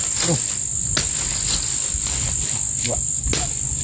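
Steady high-pitched drone of insects, with a few sharp cracks of wood as branches are cut or broken off for firewood.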